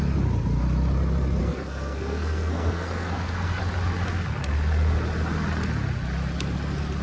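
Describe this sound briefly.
Scooter engine running under throttle on a rough dirt track, with a steady low rumble.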